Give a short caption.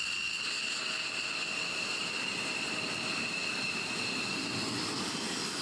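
F-16 fighter's jet engine running on the ground: a steady high-pitched whine made of several whistling tones over a rushing noise. The mix changes abruptly a few times.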